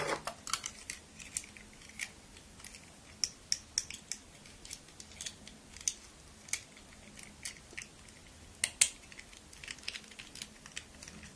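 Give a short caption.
Small plastic clicks and taps from handling small plastic princess dolls: a clip-on plastic dress being fitted onto a doll and the doll set down among the others.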